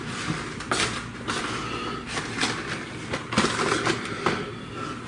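Irregular crinkling and sharp clicks of a package being handled and opened by hand, most likely the refrigerated pie-crust package.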